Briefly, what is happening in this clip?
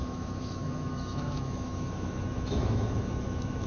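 Steady machine hum with a few held tones over a low rumble, and a few faint ticks.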